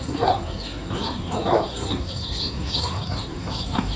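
Chickens clucking now and then over a constant quick, high twittering.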